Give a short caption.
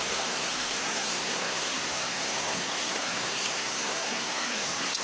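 Night-time forest ambience: a steady, even hiss with faint, regular high-pitched chirps, and a few short rustles and knocks.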